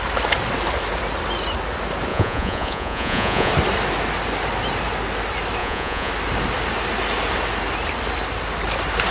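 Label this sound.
surf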